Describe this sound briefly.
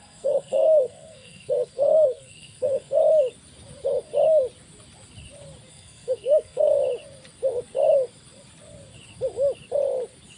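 Spotted dove cooing.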